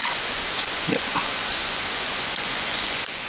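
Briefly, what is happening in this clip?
Scattered sharp metallic clicks and taps of a stainless-steel Leatherman Wingman multi-tool being handled.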